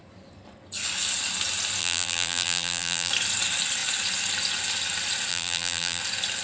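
Ginger-garlic paste sizzling in hot oil in a kadai: the frying hiss starts suddenly about half a second in as the paste goes into the oil, then stays steady.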